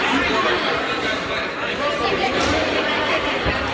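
Indistinct chatter of several people in a gymnasium, with no clear voice standing out.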